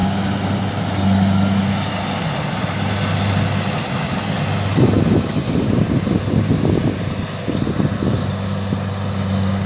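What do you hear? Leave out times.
Kubota rice combine harvester's diesel engine running steadily under load as the machine cuts and threshes rice, a constant drone.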